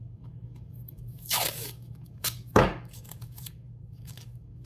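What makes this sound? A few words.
tape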